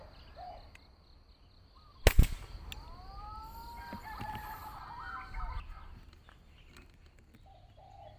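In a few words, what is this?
air rifle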